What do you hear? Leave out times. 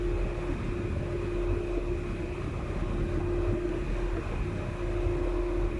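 Motorized outrigger boat's engine running steadily under way: a constant drone with a steady hum that holds one pitch throughout.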